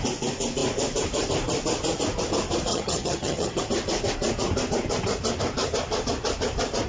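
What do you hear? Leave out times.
USA S160 two-cylinder 2-8-0 steam locomotive passing close under steam.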